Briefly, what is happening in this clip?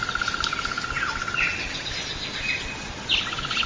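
Wild birds chirping and giving short downward calls over a long, fast, even trill held at one steady pitch.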